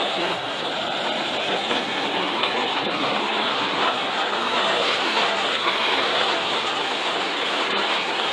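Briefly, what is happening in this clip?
Steady rush of running water.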